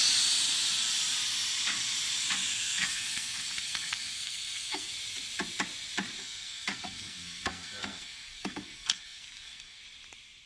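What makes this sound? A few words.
folding machine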